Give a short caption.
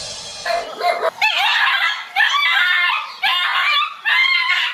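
Small dog barking and yelping at a stuffed toy tiger it is fighting.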